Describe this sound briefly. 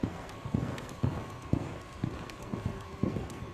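Hoofbeats of a Welsh pony mare cantering on soft arena footing: irregular dull thuds, which fade as she moves away across the arena and pick up again as she comes back near the camera.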